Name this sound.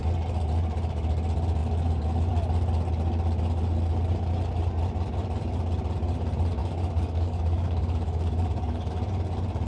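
race car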